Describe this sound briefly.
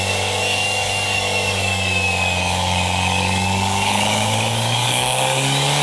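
Mitsubishi Lancer Evolution VIII's turbocharged four-cylinder engine running on an all-wheel-drive chassis dyno, with a high whine that rises and falls with the engine note.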